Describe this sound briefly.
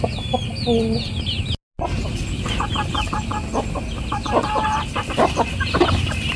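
Chickens clucking faintly.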